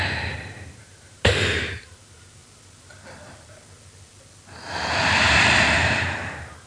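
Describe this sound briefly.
A man breathing heavily into a handheld microphone.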